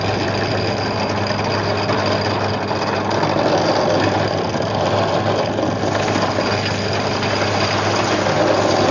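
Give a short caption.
Small electric gear motor running steadily, spinning a miniature tractor's auger drill down into sand: an even hum with a faint high whine over it.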